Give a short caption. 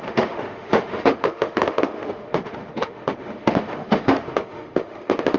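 Aerial fireworks display: shell bursts and crackling follow one another in quick succession.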